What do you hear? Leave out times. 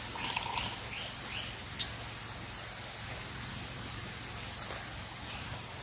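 A steady, high insect chorus in forest.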